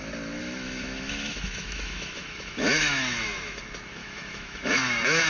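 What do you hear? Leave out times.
KTM 300 SX two-stroke motocross bike running under the rider, its engine pitch rising and falling as it is ridden.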